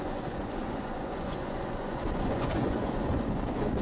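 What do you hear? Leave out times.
A vehicle driving steadily along a gravel and sand track: a continuous rumble of tyres on gravel mixed with engine noise, heard from inside the cabin.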